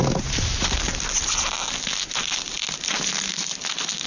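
Frost-crusted fabric mittens crinkling and crackling as they are handled close to the microphone, with a low rumble of handling in the first second.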